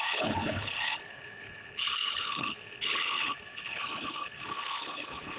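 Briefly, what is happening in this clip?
A hand turning tool cutting a spinning wooden spindle on a belt-driven wood lathe as a bead and groove are shaped.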